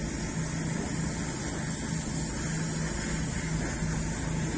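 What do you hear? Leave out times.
Pressure washer running steadily: a pulsing motor-and-pump hum under a constant high hiss.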